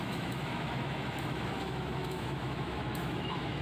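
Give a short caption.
Diesel-electric locomotives running close by: a loud, steady engine drone as one locomotive rolls slowly past on the adjacent track.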